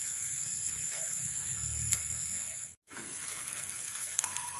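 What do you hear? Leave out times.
Intermittent crinkling and rustling of plastic strapping being pulled and knotted around split-bamboo slats by hand, over a steady high-pitched drone of insects.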